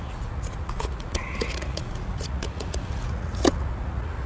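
Light handling noises: small scattered clicks and brief rustling as a plastic bait cup of dirt and fishing tackle are handled, with one sharper click near the end, over a low steady background hum.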